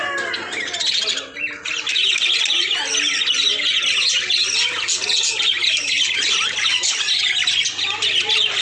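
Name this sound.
budgerigar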